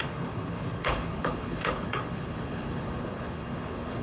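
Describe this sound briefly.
Kitchen utensil sounds: a wooden spatula knocking and scraping against a pan as a cooked appam is lifted out, heard as a handful of sharp single taps.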